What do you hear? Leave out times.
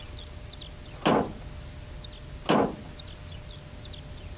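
Door of a post van being shut.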